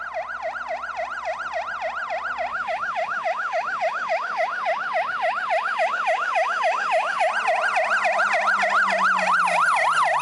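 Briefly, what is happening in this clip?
Fire engine's siren sounding in a rapid up-and-down warble as the STAR fire truck approaches, passes and drives away.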